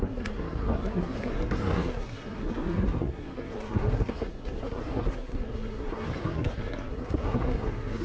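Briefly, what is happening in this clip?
Wind buffeting the action camera's microphone during a fast mountain bike descent, mixed with knobby tyres rolling over dirt and the bike knocking and rattling over bumps.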